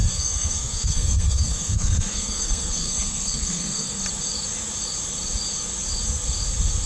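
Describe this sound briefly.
Insects calling steadily in a high, evenly pulsing chorus, with irregular low rumbles now and then.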